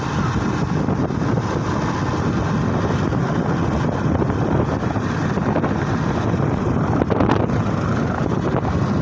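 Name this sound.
motorcycle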